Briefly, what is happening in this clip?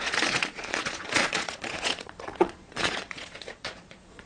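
Thin plastic bag crinkling and rustling in irregular bursts as a metal mounting bracket is pulled out of it.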